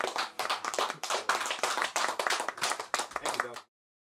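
Small audience applauding, many separate hand claps close together, which cuts off suddenly just before the end.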